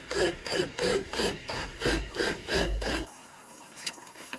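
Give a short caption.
Workshop tool working a piece of Huon Pine.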